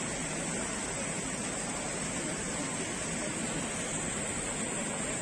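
White water rushing hard down a narrow concrete channel, making a steady, even noise with no let-up.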